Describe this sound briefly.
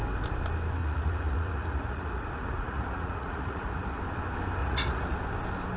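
Sharp clicks and taps in small clusters.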